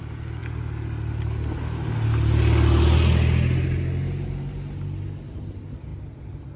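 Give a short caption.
A small kei pickup truck driving past close by.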